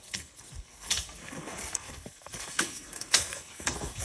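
Footsteps on a ground of dry fallen bamboo leaves: irregular crackles and rustles with a few sharper snaps.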